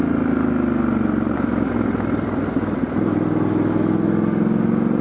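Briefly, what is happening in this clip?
Triumph Scrambler 1200 XE's parallel-twin engine heard from the rider's seat while riding, its pitch climbing under throttle and dropping back again and again.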